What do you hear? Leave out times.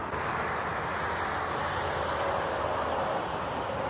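Steady rush of road traffic ambience.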